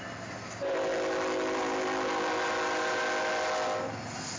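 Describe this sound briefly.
Freight train diesel locomotive air horn sounding three blasts.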